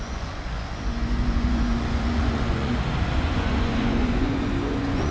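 Road traffic on a wide city avenue: vehicles driving past, with an engine's note rising in pitch near the end.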